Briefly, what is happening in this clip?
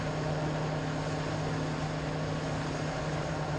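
MB Sports F21 Tomcat wake boat's inboard engine running at a steady speed, a constant low hum over the rush of its churning wake.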